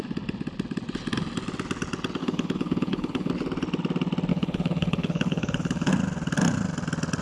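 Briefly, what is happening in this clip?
Saito FG-21 single-cylinder four-stroke petrol engine of a radio-controlled Cub model, running without a muffler. Its pitch drops as the plane passes overhead.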